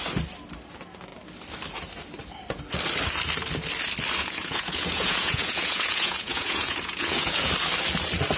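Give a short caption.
Crumpled newspaper packing crinkling and rustling as hands pull it out of a cardboard box.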